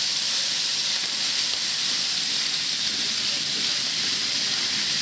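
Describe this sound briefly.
Ground spice paste with lemongrass frying in hot oil in a stainless steel wok, a loud steady sizzling hiss as it is stirred with a spatula.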